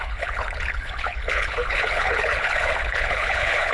Náplavka, Underwater sounds of Vltava - feeding of gulls
Feeding of gulls and swans recorded with underwater microphone in the freezy afternoon in Smichov.
23 November 2008, ~18:00